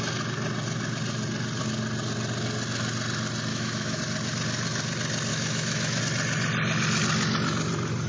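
Diesel-electric freight locomotive running steadily as it hauls a train of loaded wagons, its engine giving a loud, low hum. The sound grows a little louder about six and a half to seven and a half seconds in as the locomotive passes close by, then eases.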